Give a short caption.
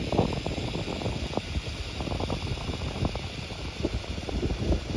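Gusty wind buffeting the microphone: an uneven, low rumbling noise that swells and fades throughout.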